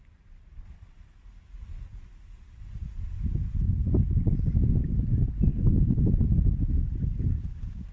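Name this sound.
camp stove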